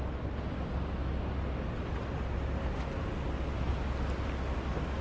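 Shallow river water rushing and rippling over stones, with wind rumbling on the microphone.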